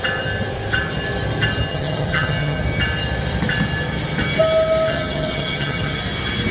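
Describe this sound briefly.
NJ Transit ALP-45DP dual-mode locomotive running on its diesel engine as the train rolls by, a low steady rumble.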